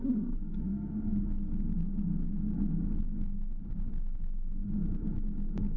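Inside the cabin of a MINI Cooper S Paceman driving on packed snow: its turbocharged 1.6-litre four-cylinder engine runs at a steady pitch under a continuous rumble of tyres on the snow. A single sharp click comes near the end.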